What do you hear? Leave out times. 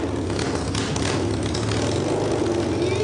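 Yamaha XS650 parallel-twin being kick-started: a couple of kicks turn it over.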